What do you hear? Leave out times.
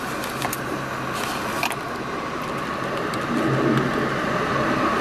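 Steady noise of a car cabin with the car running.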